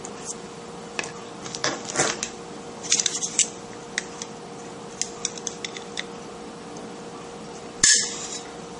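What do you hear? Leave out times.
Hand tools and small parts being handled on a workbench.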